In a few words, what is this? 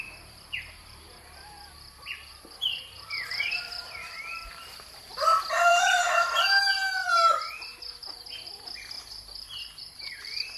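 rooster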